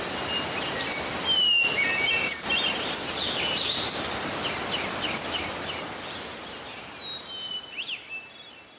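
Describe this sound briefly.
Woodland birdsong.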